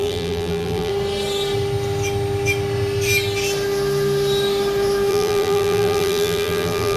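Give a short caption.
CNC router spindle whining at a steady pitch while machining a sheet.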